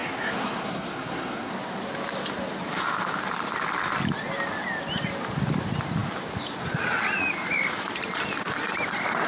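Soft sloshing of shallow water as a large wels catfish is held and then released to swim off, with a few faint bird chirps and one small knock about four seconds in.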